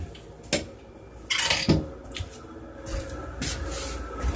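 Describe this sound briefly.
A series of knocks and bumps, like doors and household objects being handled.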